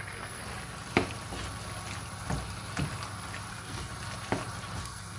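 Wooden spoon stirring chicken and mushrooms through a frying pan of simmering rice, with a few short knocks of the spoon against the pan over a steady hiss.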